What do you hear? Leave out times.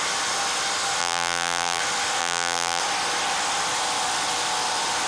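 Two cordless impact drivers, a Stanley Fatmax SBI 810 and a Craftsman V20, running together at full speed under load, driving bits into a thick wooden beam. The tools run steadily.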